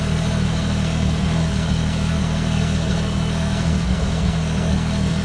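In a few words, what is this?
snowmobile engine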